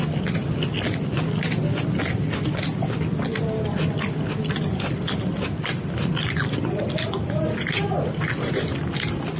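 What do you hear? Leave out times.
Close-up chewing of a mouthful of chicken chow mein with raw onion slices: wet mouth clicks and soft crunches at an irregular pace.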